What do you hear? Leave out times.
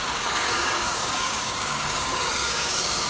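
Steady whir of an N scale Class B Shay model locomotive's Searails PowerMAX power truck motor and gearing as it runs along the track, over a steady hiss.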